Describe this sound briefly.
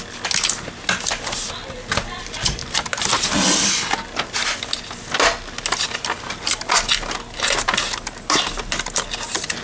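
Irregular sharp clicks and taps of a MacBook Pro's aluminium bottom case being handled and fitted back onto the laptop.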